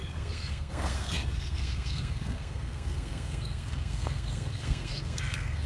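Outdoor farmyard ambience: a steady low rumble with a few short bird calls, around a second in and again near the end.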